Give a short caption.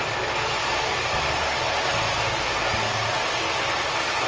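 Electric hand mixer running steadily at full speed, its beaters whipping a runny yellow mixture in a metal pot.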